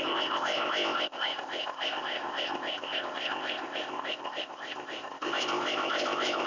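Lung-powered reciprocating air engine running: breath pumping in and out of the soda-bottle cylinder while its styrofoam-ball piston, rod and wooden crank and wheels clatter rapidly. The rattle stops abruptly near the end.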